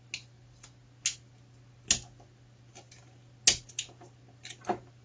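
Utility-knife blade clicking and scraping on the circuit board of a cable-TV tap while cutting through a copper foil trace: about seven sharp clicks, unevenly spaced, the loudest a little after two seconds and near four seconds in. A faint low hum runs underneath.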